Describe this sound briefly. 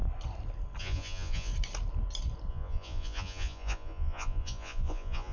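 Close-miked chewing of spicy instant stir-fried noodles: wet mouth clicks and smacks with a few short hisses in between.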